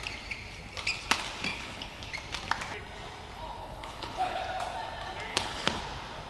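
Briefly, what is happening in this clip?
Badminton rackets striking a shuttlecock during rallies.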